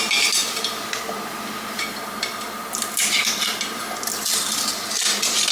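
A few faint clicks and clinks of kitchen items being handled and put away. A sharp one comes at the very start, a cluster follows about two and a half seconds in, and another comes near the end.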